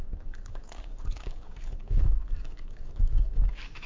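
A raccoon crunching and chewing Goldfish crackers: a run of small crisp crunches, with a few heavier dull thumps about two and three and a half seconds in.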